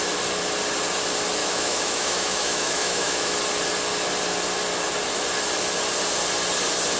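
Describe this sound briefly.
Steady rushing hiss of compressed air, with a constant hum under it, from spray-painting a car body with an air-fed paint spray gun.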